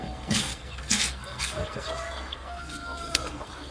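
Chickens clucking in short calls, with a few sharp knocks or taps in between, the loudest near the end.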